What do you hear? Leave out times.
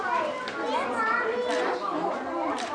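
Several people talking and exclaiming at once, their voices overlapping, some of them high-pitched.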